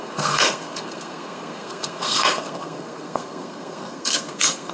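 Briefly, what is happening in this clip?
Chef's knife cutting through a raw peeled potato and knocking onto a cutting board.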